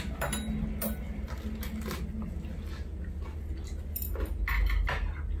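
Metal chopsticks and spoons clicking against ceramic bowls and plates while eating: a scattered handful of light clicks, with a few close together near the end.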